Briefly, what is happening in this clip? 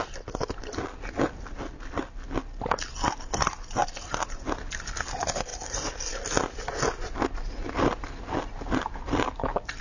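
Close-miked biting and chewing of ice with pomegranate seeds frozen in it: a dense, continuous run of crackly crunches as the ice breaks between the teeth.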